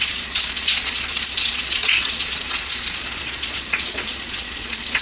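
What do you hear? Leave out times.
Frozen king dumplings (wanggyoja) sizzling as they pan-fry, a steady crackling hiss, with a pot of noodles boiling alongside.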